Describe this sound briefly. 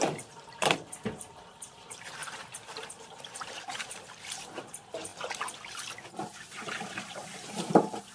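Water sloshing and splashing in a stainless-steel sink as rapeseed greens are washed by hand.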